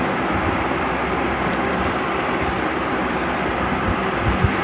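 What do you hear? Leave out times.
Steady hiss with a faint low hum, broken only by a few faint clicks.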